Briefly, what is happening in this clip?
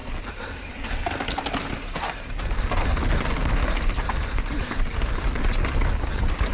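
Mountain bike descending a rough technical trail: the rear hub's ratchet ticking as it coasts, mixed with clicks and knocks from the tyres and bike rattling over rocks and roots.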